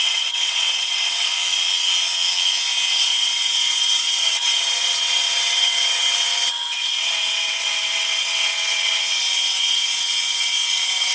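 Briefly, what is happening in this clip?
Bowl gouge cutting the spinning wall of a large, very hard, dry pecan bowl on a wood lathe.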